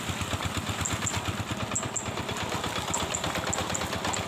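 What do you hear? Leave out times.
Single-cylinder diesel engine of a hand tractor (two-wheel rice-paddy tractor) running steadily, slowly growing fainter. A few sharp clicks come through in the later part.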